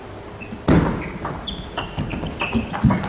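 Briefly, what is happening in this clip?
Table tennis rallies: the celluloid-type plastic ball clicking back and forth off rackets and the table.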